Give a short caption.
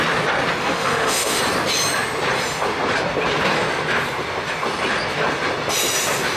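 A long freight train of container flatcars rolls past at close range.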